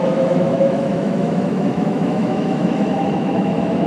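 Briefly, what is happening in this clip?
Electric limited express train pulling away and gathering speed.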